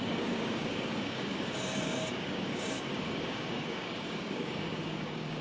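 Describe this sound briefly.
Car cabin noise while driving on a highway: steady tyre and engine noise, the engine hum slowly gliding up and down in pitch.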